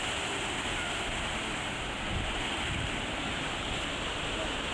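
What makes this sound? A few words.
ocean waves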